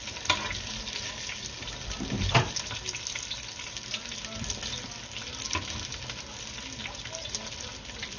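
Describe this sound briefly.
Hot oil sizzling and crackling steadily as chicken wings deep-fry. A few sharp clicks and knocks of metal tongs handling the fried wings.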